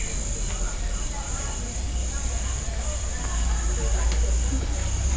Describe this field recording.
ambiance enregistrée sur le tournage de bal poussiere dhenri duparc